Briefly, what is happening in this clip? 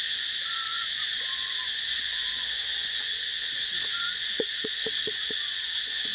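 Forest ambience: a steady high chorus of insects, with birds calling in short wavering whistles on and off.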